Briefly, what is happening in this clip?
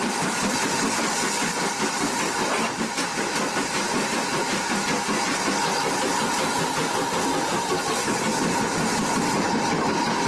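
GWR 4575-class 'Small Prairie' 2-6-2T steam tank locomotive under way, heard up close from the footplate: a loud steady hiss of steam over a regular pulsing beat from the exhaust.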